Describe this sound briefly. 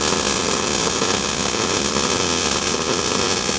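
MIG welding arc from an Eastwood MIG 175 welder, crackling steadily as one continuous bead is run.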